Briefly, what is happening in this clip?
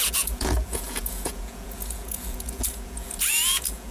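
Clicks, taps and scrapes of small plastic and metal parts as a Trackmaster toy train's motor and gearbox unit is handled and fitted back together.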